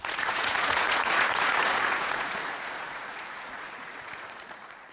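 Audience applauding: the clapping swells within the first second, then dies away steadily and fades out near the end.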